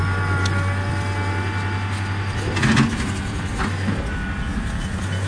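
John Deere 3025E compact tractor's three-cylinder diesel engine running steadily under work, with a few sharp cracks and knocks on top, the loudest about two and a half seconds in.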